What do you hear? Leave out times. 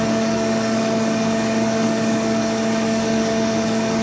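Thickness planer running with a steady motor and cutterhead hum.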